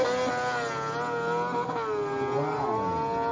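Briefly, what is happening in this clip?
Superbike-class sport motorcycle accelerating hard away down a drag strip.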